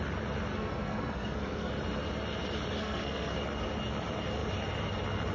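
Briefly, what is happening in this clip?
Rescue helicopter running steadily as it hovers low and descends toward the shore, its rotor noise heavy and unbroken, with a thin steady high whine above it.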